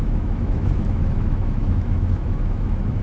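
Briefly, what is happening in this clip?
Inside a car driving slowly over a rough, broken road: a steady low rumble of engine and tyres.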